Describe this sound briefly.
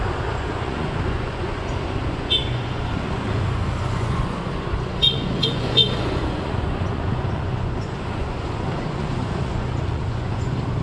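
Steady wind rush and low rumble on the microphone of a camera moving with a bicycle down a rough road.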